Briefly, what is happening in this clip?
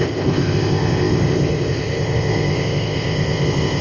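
Suzuki GSX-R750 K5's inline-four engine heard from on board, pulling away and accelerating hard.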